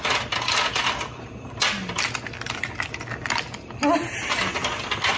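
Hard snail shells clicking and clacking against one another as they are piled one by one into a full stew pot, a run of irregular sharp clicks.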